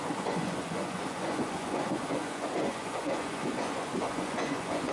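Passenger train coach running along the track, wheels clattering over rail joints in an uneven run of knocks over a steady rumble and hiss.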